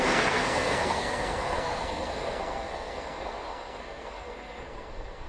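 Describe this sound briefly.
Class 170 Turbostar diesel multiple unit passing at speed.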